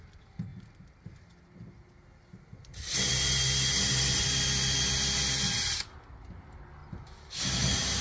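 Cordless power drill running in two bursts, one of about three seconds and then a shorter one of just over a second, each a steady motor whine that starts and stops abruptly.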